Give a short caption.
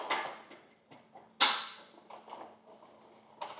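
Irregular sharp metallic clanks and clicks of garage door hardware as the door is lifted back up.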